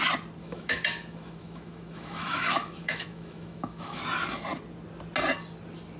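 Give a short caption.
A flat scraper dragged across a small canvas, scraping off wet acrylic pour paint in a few rough scraping strokes, with several sharp clicks among them.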